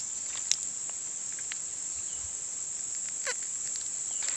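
Steady high-pitched insect drone, with a few faint clicks and a brief falling squeak about three seconds in.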